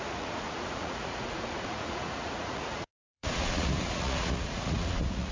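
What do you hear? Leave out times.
Waterfall rushing.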